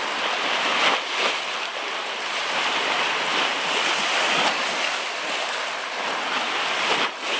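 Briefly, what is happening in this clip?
Steady rushing of waves and surf on a rough sea, swelling and easing, with a few abrupt breaks.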